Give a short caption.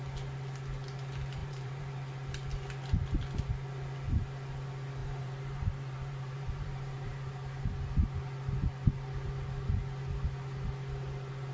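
Small plastic pressure-washer lance parts and rubber seals being handled on a tabletop: scattered soft knocks and clicks.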